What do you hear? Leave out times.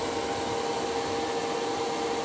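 Steady whirring hum of elevator machine-room equipment running.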